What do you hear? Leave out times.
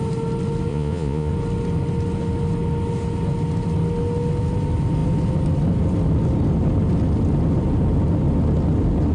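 Airbus A320 jet engines heard from inside the cabin, spooling up.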